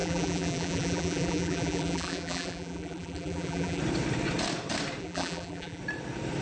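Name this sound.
impact wrench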